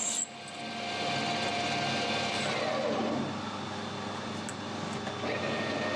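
Metal lathe drilling a brass workpiece with a twist drill: steady machining noise, with a sudden drop about half a second in, a falling pitch near the middle as the spindle runs down, and a click near the end after which a steady high whine runs.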